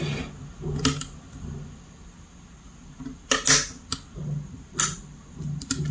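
Lock pick working the wafers inside a Bricard Supersureté à bille cylinder: a few sharp metallic clicks, about a second in, a louder pair near the middle and one more about five seconds in.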